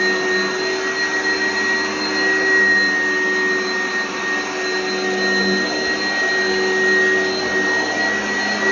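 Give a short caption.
Oreck XL upright vacuum cleaner running on carpet, with a steady high motor whine over crunchy suction noise. The level swells slightly as it is pushed back and forth.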